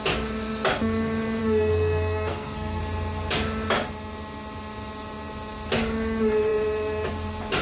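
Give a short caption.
Forging press working hot steel: a steady motor-and-pump hum that swells in stretches and dips slightly in pitch as the dies squeeze the glowing hammer head.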